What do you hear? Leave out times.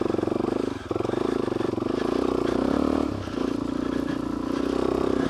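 Suzuki DR-Z400S single-cylinder four-stroke dirt bike engine pulsing at low revs.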